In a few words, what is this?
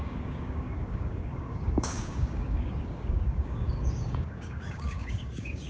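golf club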